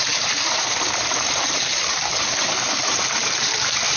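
Water gushing steadily out of a hand pump whose handle is not being worked, splashing onto muddy ground: heavy rain has pushed groundwater up so that the long-dry pump flows by itself.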